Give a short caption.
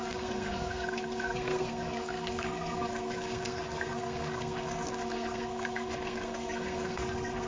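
A steady hum holding several fixed pitches.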